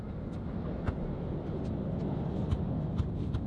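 A basketball bouncing on an outdoor asphalt court, heard as a few sharp, irregularly spaced thuds over steady outdoor background noise.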